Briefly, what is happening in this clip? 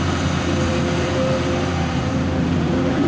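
Volvo EC210CL crawler excavator's diesel engine running steadily as the machine works its hydraulics, stripping turf with its bucket.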